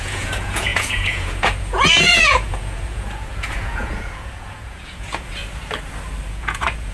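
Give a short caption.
A hungry domestic cat meowing for its food.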